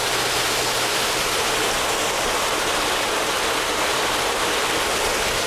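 Steady rush of running water splashing into the fish vats of a recirculating aquaculture system.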